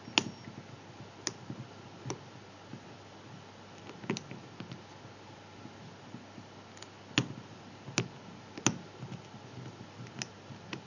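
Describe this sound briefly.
Lock pick and tension wrench working the pins of an all-brass American pin-tumbler padlock: faint, irregular metallic clicks and scrapes, with a few sharper clicks among them.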